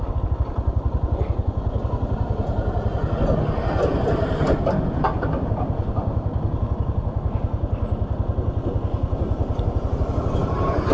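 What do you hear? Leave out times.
Royal Enfield Himalayan's 411 cc single-cylinder engine running with a steady low thump.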